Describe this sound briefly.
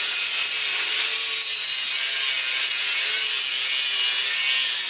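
Angle grinder with a cut-off disc cutting steel square tube.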